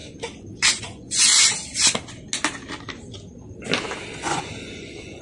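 A plastic Coca-Cola bottle and a glass mug being handled on a table: a series of crackles and knocks. The loudest is a short noisy burst about one and a half seconds in, and there is a sharp click near the end.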